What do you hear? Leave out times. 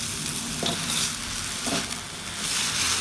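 Rice vermicelli stir-frying in a wok: a steady sizzle, with a silicone spatula scraping the pan and turning the noodles over and a few light clicks.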